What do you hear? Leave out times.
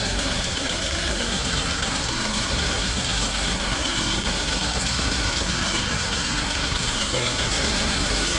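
Force Cruiser diesel engine idling steadily, heard up close with the bonnet open.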